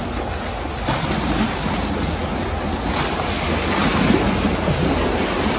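Steady rushing outdoor noise, mostly wind buffeting the microphone, swelling slightly now and then.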